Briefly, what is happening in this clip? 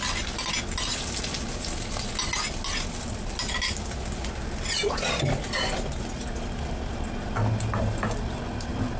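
Beaten egg hitting hot oil in a frying pan and sizzling as a thin omelette sets.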